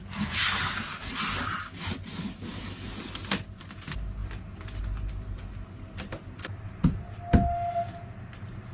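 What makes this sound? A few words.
rattan webbing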